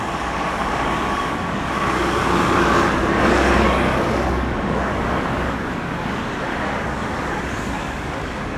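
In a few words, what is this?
freight train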